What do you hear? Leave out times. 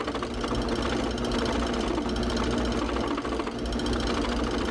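Small lathe running steadily, its electric motor humming as it spins a wooden workpiece.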